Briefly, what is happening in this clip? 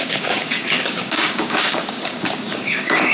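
Polymer banknotes handled and counted by hand: faint crinkles and flicks.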